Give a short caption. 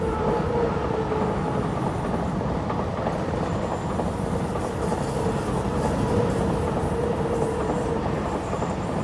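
SBB ICN electric tilting train (RABDe 500) passing close on the track.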